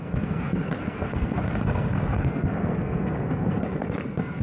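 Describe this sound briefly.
Aerial fireworks display: a dense, continuous barrage of shell bursts.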